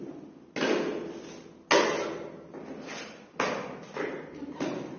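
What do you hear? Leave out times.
Plastering spatula scraping and tapping, putty scooped off a hand tray and spread onto the wall.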